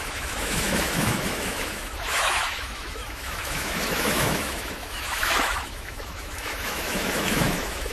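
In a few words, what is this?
ocean waves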